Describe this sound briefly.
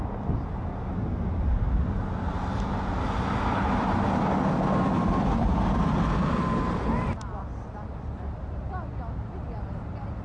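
Motorhomes and camper vans driving past on a country road, their engine and tyre noise swelling as each one approaches and passes. The sound shifts abruptly a few times between passes.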